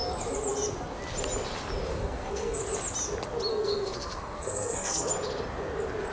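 Woodland birdsong: a low, repeated cooing call under many short, high, chirping and down-slurred notes from songbirds.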